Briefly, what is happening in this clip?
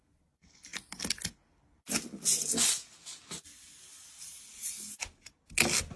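Kitchen preparation sounds.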